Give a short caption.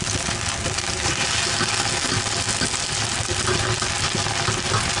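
Takoyaki balls sizzling steadily in oil in a takoyaki pan as they crisp up on the outside, with a few sharp clicks from the metal picks turning and prodding them against the pan.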